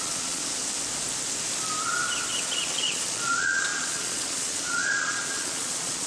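Onion paste and ground masala frying in hot oil in a kadai, a steady sizzle. A short whistled bird note repeats about every second and a half over it.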